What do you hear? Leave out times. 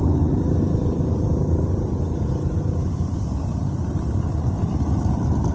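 A column of many motorcycles, mostly cruiser and touring bikes, riding past with their engines running in a continuous loud rumble.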